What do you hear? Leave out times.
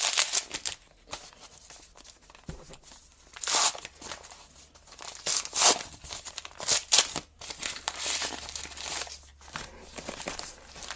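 Plastic mailer envelope crinkling and tearing as it is cut and pulled open with a folding knife, in irregular bursts of rustling.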